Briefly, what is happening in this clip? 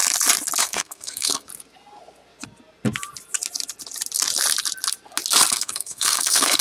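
2012 Panini Prizm baseball cards being handled and flipped through by hand, with pack wrappers crinkling: irregular bursts of crisp rustling and card-on-card sliding, separated by brief pauses.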